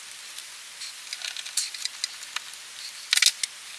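Small hand-handling sounds as stiff Teflon seal rings are worked onto a metal BMW VANOS piston: faint rubbing and light ticking, with a sharper cluster of clicks about three and a half seconds in.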